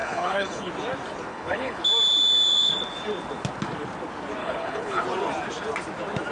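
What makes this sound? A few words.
referee whistle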